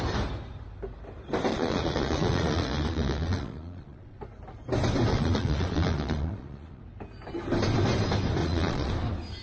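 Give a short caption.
Freight train passing close.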